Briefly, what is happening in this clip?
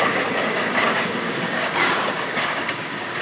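Steel wheels of a small rail trolley rolling over old track, with a steady rattle and sharp clacks at irregular intervals as the wheels cross rail joints and points. A steady hiss sits underneath.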